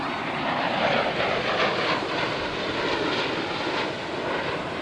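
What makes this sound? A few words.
jet engine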